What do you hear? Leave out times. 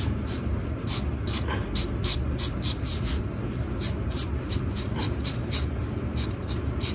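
Colour marker nib scratching on sketchbook paper in quick, repeated short strokes, over a steady low hum.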